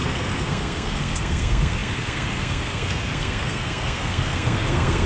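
Steady rain falling in a severe thunderstorm, an even hiss with a low rumble underneath and a few faint drop ticks.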